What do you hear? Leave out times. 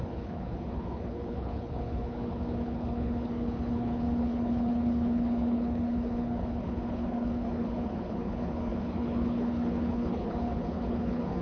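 JR EF64 1000-series electric locomotive hauling an E127 series EMU, running with a steady mechanical hum.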